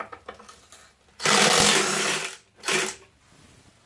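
Ryobi cordless driver spinning a bolt out while a wrench holds the nut: one motor burst about a second long starting about one and a half seconds in, then a shorter burst near the three-second mark. Light metal clicks come before it.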